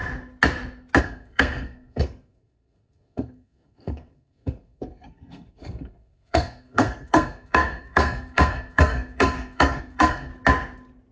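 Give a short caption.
Dead blow hammer beating a log down onto an old axe blade clamped in a bench vise, splitting the wood.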